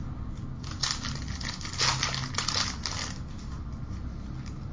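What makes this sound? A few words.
card pack wrapper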